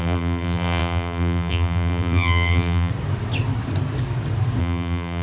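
A house cat meows once, a short high-pitched call about two and a half seconds in, among brief high chirps and over a steady low hum.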